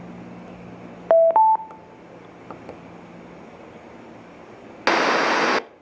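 Philips BT64W portable Bluetooth speaker powering on: a click of its button, then a two-note rising beep. About four seconds later comes a loud, harsh, hiss-like burst from the speaker that lasts under a second.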